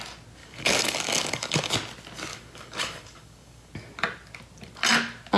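Makeup items being handled: a short crinkling rustle about a second in, then a few light clicks and taps.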